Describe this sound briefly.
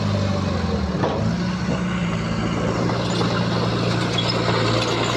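Diesel engines of a small crawler bulldozer and a dump truck running.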